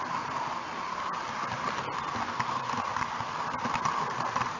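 Model train rolling along the layout's track, heard from a camera riding on it: a steady running hum with irregular clicking and clattering of wheels over rail joints, busier in the second half as it runs onto the points.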